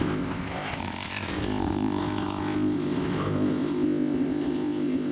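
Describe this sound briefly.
Dirt bike engine being ridden hard on a rough trail, its pitch rising and falling with repeated revving as the throttle is worked.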